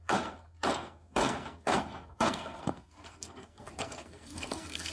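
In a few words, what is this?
impacts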